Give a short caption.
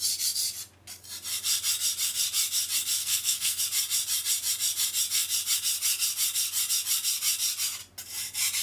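Steel blade of a large kitchen knife pushed back and forth on a whetstone.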